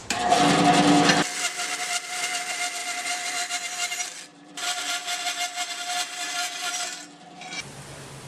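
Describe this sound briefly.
Small metal clicks and ticks as screws are backed out of a USB hub's sheet-metal bracket with a hand screwdriver.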